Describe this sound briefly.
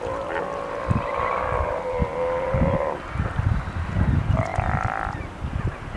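Sea lions bellowing in a feeding crowd.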